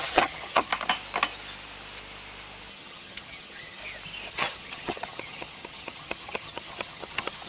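Plastic bucket knocking and scraping as damp groundbait is tipped into a sieve set on a second bucket. Then light crackling and ticking as the groundbait is rubbed through the sieve mesh by hand to break up the lumps.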